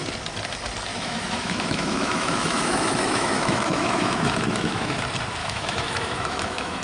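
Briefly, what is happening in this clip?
Bachmann OO gauge USA Dock Tank model locomotive running on the layout's track hauling three coaches: a steady rolling rattle of small wheels on rail with fine clicking over the joints, growing louder and softer as the train passes close by, several times.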